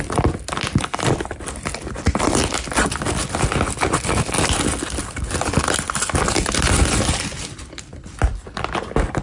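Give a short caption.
Plastic-wrapped cardboard blind box being unwrapped and opened, with crinkling and tearing throughout.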